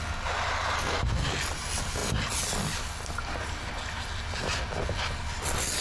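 Hand-pumped pressure sprayer squirting alcohol tack solution under paint protection film, in short hissing spurts, with two dull knocks about one and two seconds in.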